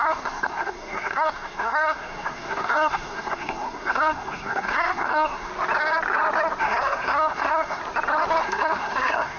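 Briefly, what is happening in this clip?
A flock of brent geese calling, many short honking calls overlapping without a break.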